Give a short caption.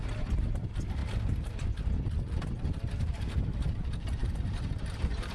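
Antique stationary gas engines running at once, a steady mix of rapid engine firing and knocking with no break.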